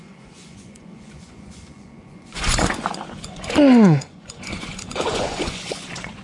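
A sudden rush of noise about two seconds in as the angler strikes on a bite. About a second later comes a loud, falling vocal exclamation, the loudest sound, and then softer splashing as the fish is hooked.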